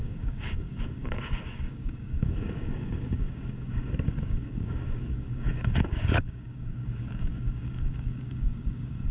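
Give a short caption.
An engine hums steadily at a low pitch, with several sharp knocks over it.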